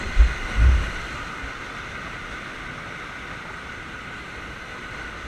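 Whitewater rapids rushing steadily around an inflatable raft, with two low thumps about half a second apart near the start.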